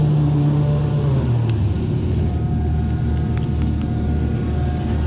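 Superbowl fairground ride's machinery humming loudly under a rushing noise; its pitch drops about one and a half seconds in and settles into a lower steady hum, with a few light clicks near the end.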